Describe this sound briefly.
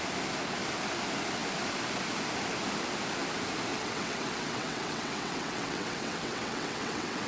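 Waterfall and river rapids.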